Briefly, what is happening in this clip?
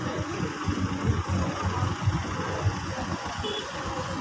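A vehicle engine idling close by, a steady low rumble.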